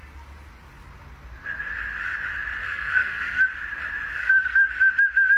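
Small metal whistle sounding one steady high tone as a German Shepherd blows it, starting about one and a half seconds in, then wavering and breaking into quick pulses near the end.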